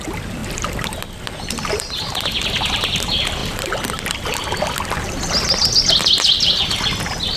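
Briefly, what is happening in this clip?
Campfire crackling with frequent sharp pops, over a steady rush of river water.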